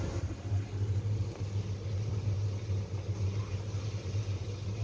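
Stove-top cooking: a steady low hum with stirring in a wok over a gas burner, and a single clink of the metal spatula against the pan about five seconds in.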